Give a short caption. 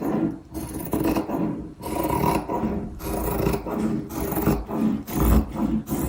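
Scissors cutting through fabric in a series of irregular cutting strokes, with the cloth rubbing and sliding on the cutting mat as it is moved.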